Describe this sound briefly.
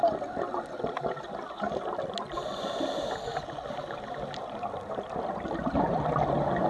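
Scuba diver's breathing through a regulator underwater.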